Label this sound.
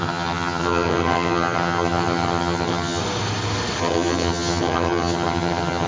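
locomotive horn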